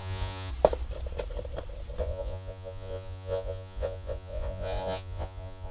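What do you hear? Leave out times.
Light handling of a hard plastic dishwasher control panel.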